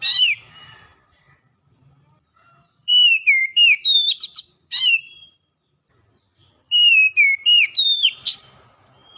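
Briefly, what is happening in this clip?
Oriental magpie-robin (kacer) singing loud, clear whistled phrases.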